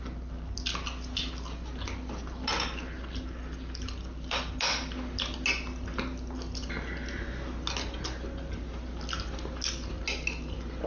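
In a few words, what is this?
cutlery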